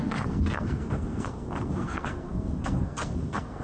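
Quick footsteps of people running on bare dirt ground, a string of sharp steps about two to three a second.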